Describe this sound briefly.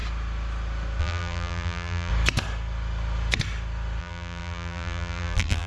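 Pneumatic nail gun firing nails into a wooden floor trim strip.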